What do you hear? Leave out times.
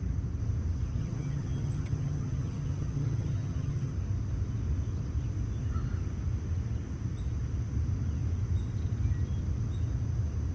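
Outdoor summer ambience: a steady high insect drone over a low, even rumble, with a few faint scattered chirps.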